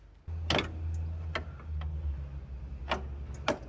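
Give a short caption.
Bursts of a rattling power tool working on the truck's cab mounts.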